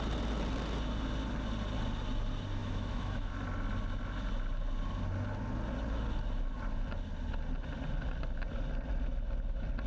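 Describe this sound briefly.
Hirth 3202 two-stroke engine and pusher propeller of an ultralight running steadily at low power through landing and rollout. The engine is running on only one of its two magnetos after the ignition failure.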